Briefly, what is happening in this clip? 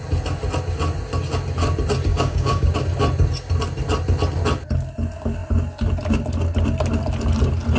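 A wire whisk beating fast against the inside of a stainless steel pot while milk is poured in, mixing flour, sugar and cocoa into a cocoa pudding base.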